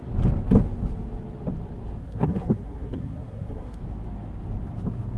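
Steady low engine and road rumble heard from inside a car driving slowly. A few brief louder knocks come through about half a second in and again about two and a half seconds in.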